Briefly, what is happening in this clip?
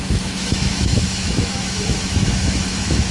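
Hot-air SMD rework station blowing a steady hiss over a low, uneven rumble, heating a BIOS flash chip to desolder it from a motherboard.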